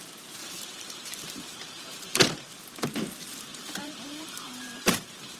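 Steady car-cabin noise broken by two sharp thumps, about two seconds in and again near the end, the loudest sounds here.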